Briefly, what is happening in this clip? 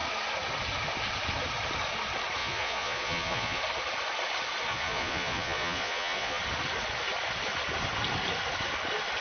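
Steady rush of spring water trickling and flowing into a rock pool.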